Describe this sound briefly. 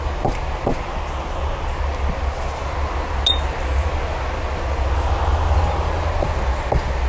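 Sharp taps and knocks of a hard object.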